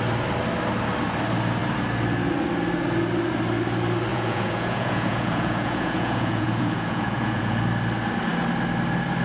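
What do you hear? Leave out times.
A train running steadily: a low mechanical drone with several steady tones over a rushing noise, holding even throughout.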